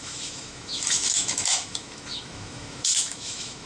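Kodak Retina IIIS camera's shutter and film-release mechanism clicking: a few short, sharp clicks, a little cluster about a second in and one more about three seconds in. The mechanism is being worked to test a freshly adjusted film-release screw.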